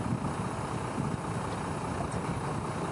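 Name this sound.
excavator engine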